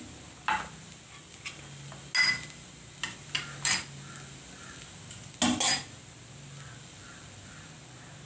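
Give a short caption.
Scattered clinks and knocks of cookware.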